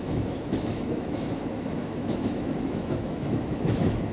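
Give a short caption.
Diesel railcar heard from inside its passenger cabin while running along the line: a steady rumble of engine and running gear, with clicks of the wheels over rail joints coming now and then.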